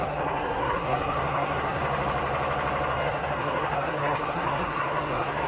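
Milling machine spindle turning a 45-degree chamfer cutter through the edge of a welded steel part: a steady machine hum with a fast, even pulsing from the cutter teeth in the cut.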